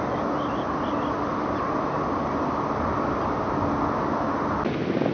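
Steady outdoor background rumble with a faint hum, and a few faint, high bird chirps about half a second in. About four and a half seconds in it cuts abruptly to wind and surf noise.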